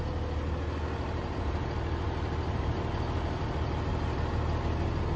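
The old, high-hours engine of a 42-foot 1982 boat running steadily under way, a constant low drone.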